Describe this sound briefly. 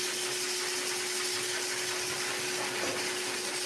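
K9 heavy-duty dog dryer blowing hard through its hose and nozzle: a loud, steady rush of air with a constant hum under it. The rush shifts a little as the nozzle is moved over the dog's thick coat.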